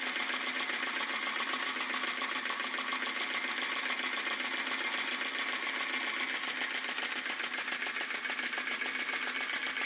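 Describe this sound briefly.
Retrol VE-01 crossbeam vacuum engine (a flame licker, burning methylated spirits) running at speed: a fast, even mechanical clatter from its piston, flame valve and beam linkage, holding steady throughout.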